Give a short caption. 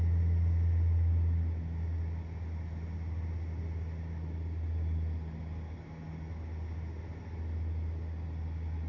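The lift mechanism of a small art-installation roller coaster hauling a single car slowly up a steep track, a low mechanical hum that swells and eases as it climbs.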